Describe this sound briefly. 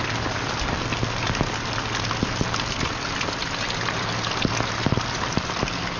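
Heavy rain falling steadily: a dense, even hiss with scattered sharp taps of single drops.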